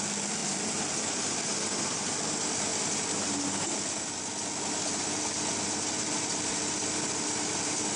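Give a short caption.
Tractor diesel engine running steadily while driving a tractor-mounted mini round baler, which gathers and rolls dry sugarcane bagasse into a bale, with a steady mechanical whirr from the baler.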